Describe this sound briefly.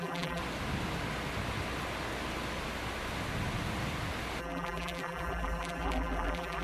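Steady rain falling in a thunderstorm.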